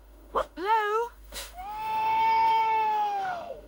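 A voice holding one long high note for about a second and a half, its pitch falling away at the end, after a few short rising and falling syllables.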